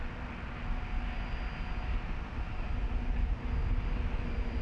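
2TE116 twin-section diesel locomotive working hard under load with a freight train on an upgrade: its 5D49 diesel engines give a deep, steady rumble, with a faint steady turbocharger whistle riding over it.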